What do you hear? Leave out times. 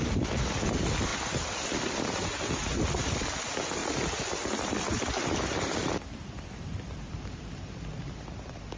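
Heavy rain mixed with hail pelting the ground.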